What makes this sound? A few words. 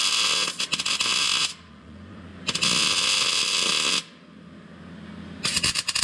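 welder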